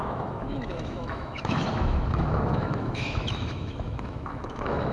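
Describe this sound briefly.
Indoor volleyball rally: the ball is struck by hands and forearms several times.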